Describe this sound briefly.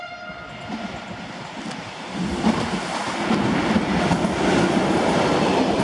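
A Bombardier Traxx E186 electric locomotive sounds one short horn blast.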